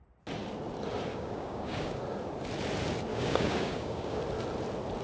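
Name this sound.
wind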